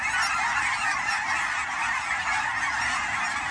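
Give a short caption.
A large flock of Canada geese honking, countless overlapping calls merging into one steady, unbroken chorus.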